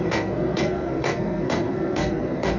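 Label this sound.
hammer on anvil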